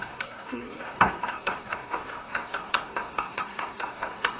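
Metal spoon stirring yogurt and chutney in a small ceramic bowl, clinking against the bowl's sides in quick, regular strokes of about three or four a second. A heavier knock comes about a second in.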